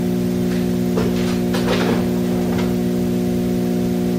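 Steady electrical hum from a CNC-converted Grizzly G0602 lathe standing idle, with a few faint light ticks in the first half.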